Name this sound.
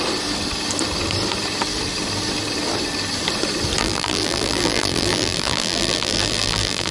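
handling noise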